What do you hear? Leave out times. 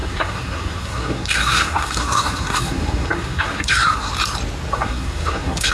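Close-miked biting and chewing of a block of foam ice: crisp crunches come in irregular clusters.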